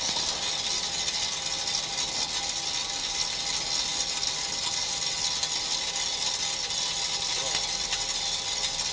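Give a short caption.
DBL 3000 on-car brake disc lathe machining a car's brake disc on the hub. The cutting tips skim the spinning disc face with a steady high-pitched scraping hiss over an even motor hum, resurfacing the rotor.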